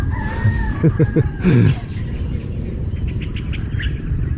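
Crickets chirping steadily in an even, rapid pulse. A brief run of short, low, loud calls about a second in.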